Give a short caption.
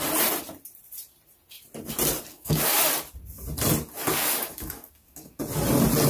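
Cardboard box being cut open with scissors: several scraping, rubbing strokes as the blade slits the packing tape and the flaps are worked open.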